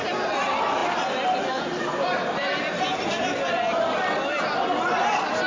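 Many people talking and calling out at once in a large hall: a steady chatter of overlapping voices with no single speaker standing out.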